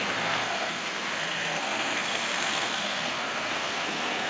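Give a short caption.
Tri-ang model freight train rolling past close by: a steady rumble and rattle of many wagon wheels on the track.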